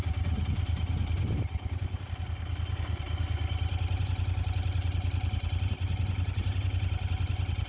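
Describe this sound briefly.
Royal Enfield Interceptor 650's parallel-twin engine running at low revs as the motorcycle is ridden slowly.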